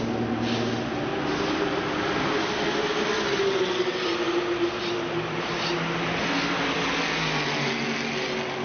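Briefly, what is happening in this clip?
Several race car engines running and passing one after another, their pitches overlapping and gliding up and down.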